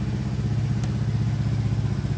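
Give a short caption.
Honda Beat scooter's small single-cylinder engine idling steadily.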